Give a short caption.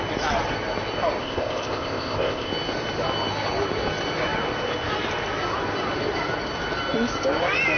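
Footsteps on a paved path with faint voices of people some way off.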